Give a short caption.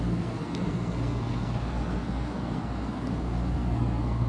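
Steady traffic rumble and hiss from a rain-wet city street, with a low hum underneath.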